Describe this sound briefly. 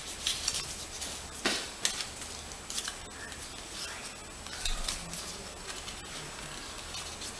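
Handmade paper greeting card being flipped open and folded by hand: light paper rustles and small clicks.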